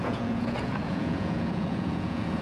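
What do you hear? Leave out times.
Cat excavator's diesel engine running steadily under load while its hydraulic drive head screws a helical pipeline anchor into the ground. The engine hum shifts in pitch a few times, with scattered sharp metallic clanks.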